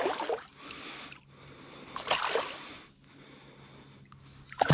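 Water splashing and sloshing at the side of a kayak in about three short bursts, while a big hooked smallmouth bass is brought in.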